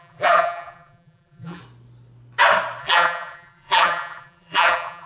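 Three-month-old Australian shepherd puppy barking at his own reflection: six sharp, loud barks, spaced irregularly, with a softer one about one and a half seconds in.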